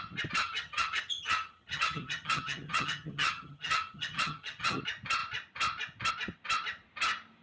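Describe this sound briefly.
Green junglefowl, male and female, cackling.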